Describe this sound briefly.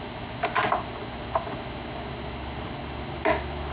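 Technics SL-QD3 automatic tonearm mechanism clicking as the arm swings over the record and lowers onto the lead-in.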